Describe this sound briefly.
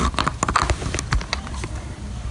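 Handling noise of a phone being set down: a fleece sleeve rubs over the microphone.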